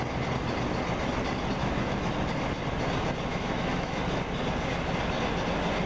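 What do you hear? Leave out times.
Diesel locomotive engine running steadily as it hauls a train of open freight wagons slowly past, with the wagon wheels rolling over the rails.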